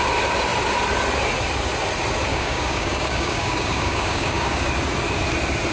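454 V8 engine idling steadily at about 750 to 800 RPM, heard from the cab, just after its carburetor idle screw was turned down.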